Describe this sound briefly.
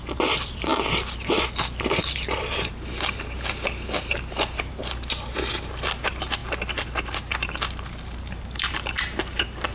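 A person eating.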